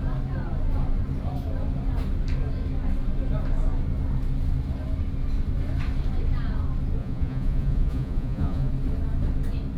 In the fast-food restaurant, McDonald's
Taipei City, Taiwan, 2 June